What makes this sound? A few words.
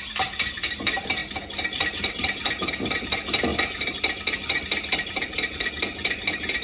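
spoon stirring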